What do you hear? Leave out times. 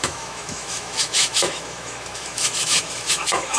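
Chef's knife cutting through an onion onto a wooden cutting board: about four separate cuts, each a short crunch of onion ending in a knock on the board.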